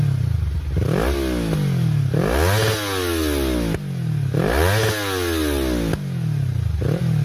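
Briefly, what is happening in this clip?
Yamaha R3's parallel-twin engine through aftermarket slip-on exhausts, idling and revved in repeated throttle blips, the pitch rising and falling each time.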